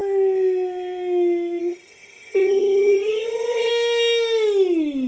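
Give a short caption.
A single voice holding long sliding notes.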